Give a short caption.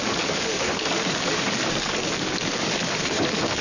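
Heavy wind-driven rain mixed with small hail pelting grass, gravel and pavement: a dense, steady hiss that shifts slightly in tone a few times.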